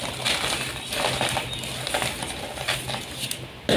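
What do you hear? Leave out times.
Hands crushing and crumbling dyed gym chalk blocks into loose chalk powder: dry, irregular crunching with frequent sharp snaps as chunks break apart.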